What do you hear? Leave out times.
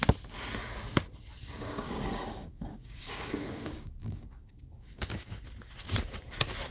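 Sheets of thin colored origami paper being handled and folded by hand: rustling and sliding on the table in uneven spells, with short sharp crackles as creases are pressed down.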